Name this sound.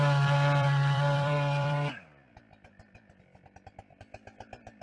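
chainsaw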